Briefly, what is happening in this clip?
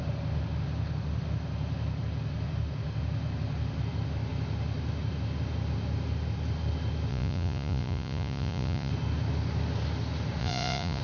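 Twin-section 2TE10-series diesel locomotive with 10D100 two-stroke opposed-piston engines working hard under load, a loud deep drone as it hauls a freight train past.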